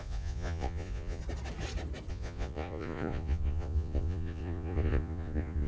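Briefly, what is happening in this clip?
A Belgian Malinois panting faintly in quick strokes, with sniffing as it works its nose along a stack of bricks.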